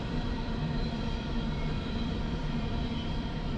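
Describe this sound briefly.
Coal hopper cars of a Union Pacific freight train rolling steadily past on the rails.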